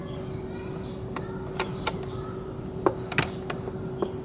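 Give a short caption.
Scattered sharp metal clicks and taps of an offset ring wrench working a stiff nut on a starter motor's solenoid terminal stud, which is rusty. A steady faint hum runs underneath.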